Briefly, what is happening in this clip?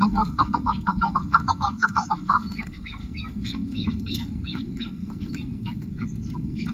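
Chukar partridge calling.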